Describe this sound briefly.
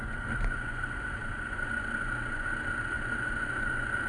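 Motorcycle under way on the road: steady engine and road rumble with a steady high whine above it.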